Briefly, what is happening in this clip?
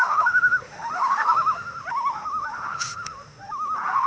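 A group of common loons calling over one another almost without pause: a long run of short, wavering calls that overlap, during the loons' group water-dance display.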